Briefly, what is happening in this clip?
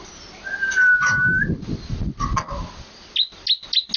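Prinia (ciblek) singing.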